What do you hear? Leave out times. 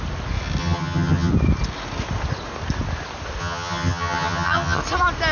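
Irregular low rumble and rattle of a four-wheel pedal cart rolling along a paved path, with wind buffeting the microphone.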